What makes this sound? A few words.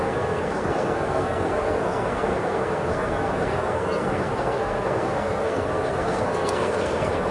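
bird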